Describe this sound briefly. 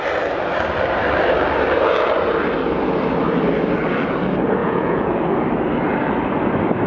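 Belgian Air Force F-16's Pratt & Whitney F100 turbofan in afterburner during its takeoff run and climb-out.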